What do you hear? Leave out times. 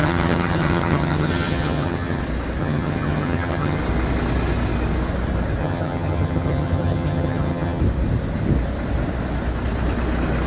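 Scania P94 tipper truck's nine-litre diesel engine idling.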